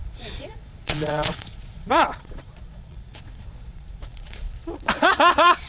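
Paintball gun firing sharp single pops, two in quick succession about a second in, with more near the end among short bursts of voices.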